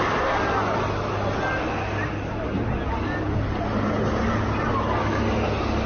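Steady low motorboat engine hum, with the chatter of voices of people nearby.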